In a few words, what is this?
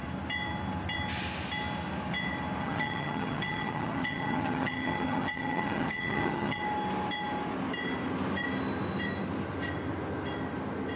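freight train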